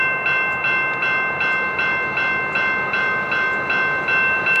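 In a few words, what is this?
crossing bell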